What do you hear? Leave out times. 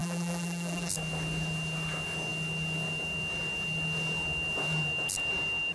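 A steady, high-pitched sine-like tone held over a low electrical hum.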